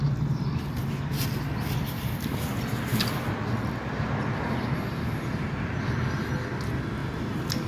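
A man chewing a mouthful of breakfast burrito, a few faint mouth clicks over a steady background hiss.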